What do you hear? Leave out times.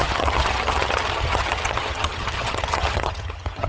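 Steady rain pattering, with many separate drop taps, over a low wind rumble on the microphone.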